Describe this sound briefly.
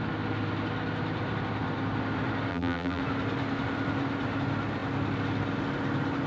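John Deere 6R tractor and Schuitemaker Rapide self-loading forage wagon working at a steady load as the wagon's pick-up gathers grass.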